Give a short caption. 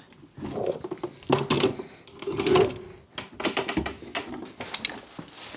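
Irregular knocks, clatter and rustling as a person climbs down a wooden pull-down attic ladder carrying tools.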